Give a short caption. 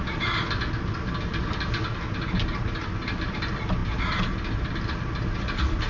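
An air compressor running steadily with a low rumble.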